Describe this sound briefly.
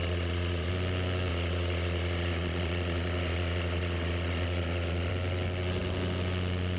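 A Flattop Ninja paramotor's engine running at a steady speed, a constant low drone over a hiss of rushing air.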